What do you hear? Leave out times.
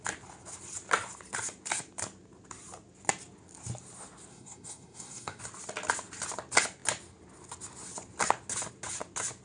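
Tarot cards being shuffled by hand, overhand, packets of cards pulled off the deck one after another.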